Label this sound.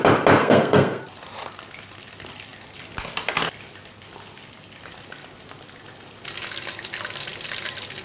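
knife chopping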